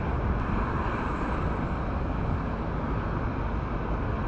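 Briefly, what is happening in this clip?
Steady rumble of a vehicle driving at road speed while towing a car on a strap: engine, tyre and wind noise picked up by a camera mounted on the outside at its rear.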